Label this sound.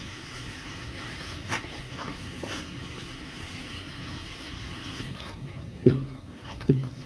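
wooden spoon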